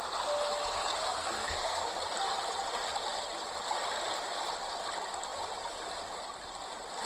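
Steady rushing of a waterfall cascading over rocks into pools, with a few faint, brief bird chirps over it.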